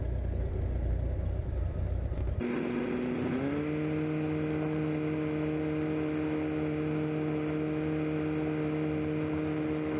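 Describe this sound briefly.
Cessna 172 piston engine and propeller running at low power while rolling out and taxiing. It is heard from inside the cockpit.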